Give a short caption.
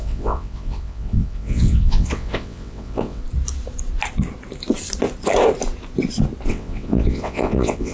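Close-miked chewing, biting and wet mouth sounds of someone eating ice cream cake.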